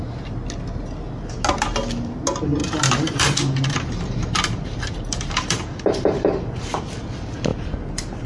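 A car stereo's circuit board being fitted into its sheet-metal chassis: scattered clicks and light metallic knocks as board and case touch. The loudest knock comes about three seconds in, and a quick run of clicks about five and a half seconds in.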